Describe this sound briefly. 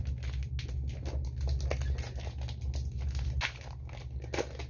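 Trading card pack wrappers being torn open and crinkled by hand, a run of irregular crackles and rips.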